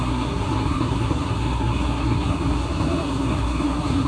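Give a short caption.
Flatbed tow truck's engine idling steadily, an even hum that does not change.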